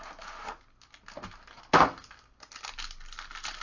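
Foil trading-card pack wrappers crinkling and tearing as packs are handled and opened, with faint scattered crackles.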